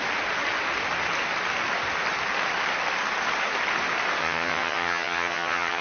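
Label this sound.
audience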